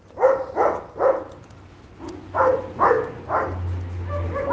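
A dog giving short whining yips, about seven in two runs.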